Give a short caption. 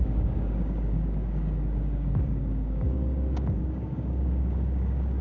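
An SUV driving along a paved road, heard from inside: a steady low rumble of engine and tyres.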